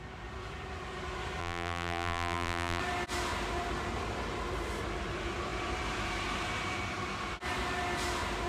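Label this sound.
train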